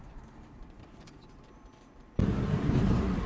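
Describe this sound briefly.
Motor vehicle running, heard from inside the cabin: a low engine and road rumble whose pitch rises and falls as it speeds up and slows in traffic.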